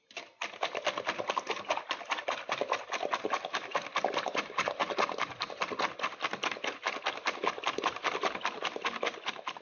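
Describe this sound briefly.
Hand-held spring whisk beating eggs in a plastic bowl, a fast, even clatter of metal wire against the bowl and the frothing egg.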